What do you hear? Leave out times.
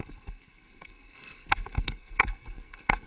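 Kayak paddling through a shallow rocky riffle: about six sharp, irregularly spaced knocks and splashes from the paddle over the steady rush of the water.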